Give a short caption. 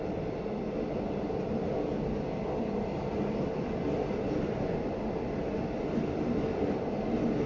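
Electric passenger train running at speed, heard from on board: the steady noise of wheels on rails.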